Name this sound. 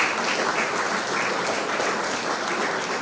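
applause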